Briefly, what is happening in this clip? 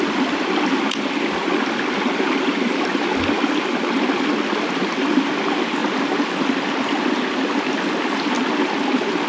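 Mountain stream flowing: a steady rush of water, with two brief sharp clicks.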